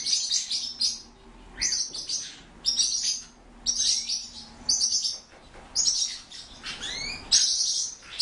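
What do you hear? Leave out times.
A pet fieldfare calling repeatedly.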